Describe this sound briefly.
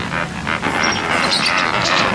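A flock of flamingos honking, with many short, nasal, goose-like calls overlapping.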